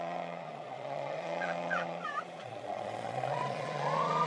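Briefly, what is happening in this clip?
Pickup truck engine accelerating away.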